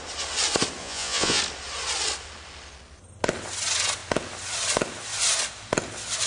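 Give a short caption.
Winda 'Big Mother Clucker' firework cake firing.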